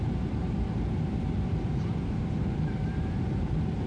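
Steady cabin roar inside a Boeing 777-300ER on final approach, engines and airflow with the landing gear extended, carrying a faint steady whine.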